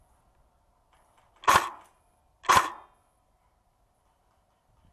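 Two single shots from an airsoft rifle, about a second apart, each a sharp crack with a brief tail.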